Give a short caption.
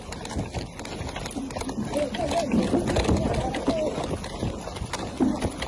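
Footsteps of a group walking on hard dirt ground, recorded close on a handheld phone, with indistinct talking among them.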